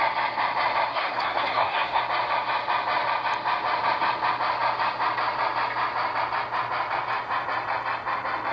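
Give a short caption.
Model Northern Pacific A-3 4-8-4 steam locomotive and its train of ore hopper cars running along the track.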